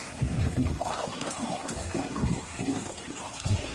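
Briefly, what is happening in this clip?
Water rushing and gurgling along the hull of a small sailboat under way.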